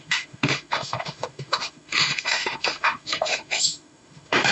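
Cardboard box being opened and its contents handled: a run of light, irregular rustles and clicks.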